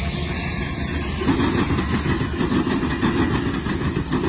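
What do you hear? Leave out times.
GE diesel-electric freight locomotives, an ET44AC leading, passing close by.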